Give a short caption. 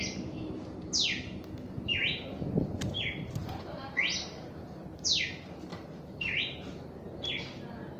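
Red-crested cardinal singing.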